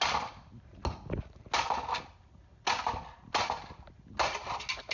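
Hammer blows smashing a DirecTV satellite receiver lying on concrete: about six sharp, loud strikes, roughly one a second, with a few lighter knocks between them.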